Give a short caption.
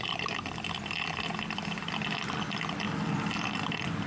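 Small electric honey suction pump running with a steady low hum while it draws stingless-bee honey out of the wax pots through a clear tube.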